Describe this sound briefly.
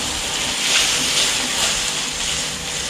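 Food sizzling in a hot wok, a steady hiss, with a spatula knocking and scraping against the pan now and then as it is stirred.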